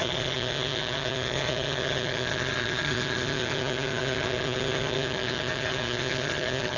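Rollback tow truck's engine speeding up briefly, then holding a steady raised-speed drone, as used to power the truck's hydraulic bed.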